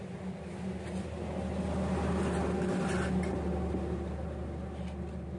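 A motor engine's steady hum, swelling to its loudest about halfway through and easing off again, with a few faint ticks.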